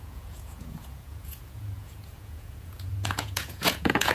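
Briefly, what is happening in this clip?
A deck of tarot cards shuffled by hand.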